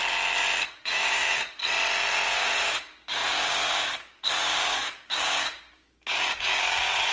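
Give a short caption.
Milwaukee M12 FUEL Hackzall brushless reciprocating saw running free in the air with no load, blade stroking.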